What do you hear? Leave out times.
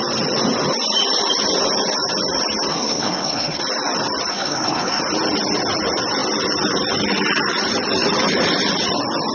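OO gauge Hornby model trains running on the layout track: a steady whir of small electric motors with the rumble of wheels on the rails.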